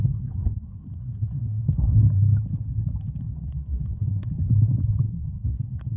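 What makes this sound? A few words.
underwater noise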